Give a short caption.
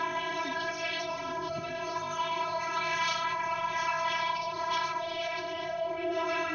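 Diesel locomotive's horn sounding the long 'semboyan 35' signal.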